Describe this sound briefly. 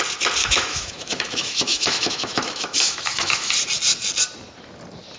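Stiff-bristled scrub brush working rapidly back and forth over the painted metal cover of a 1938 Remington Rand typewriter, scrubbing off grime and cracked, peeling paint. The scrubbing stops briefly a few times.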